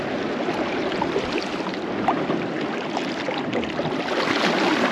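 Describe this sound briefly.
Small waves lapping and splashing against seaweed-covered rocks at the water's edge: a steady wash of water with many little splashes.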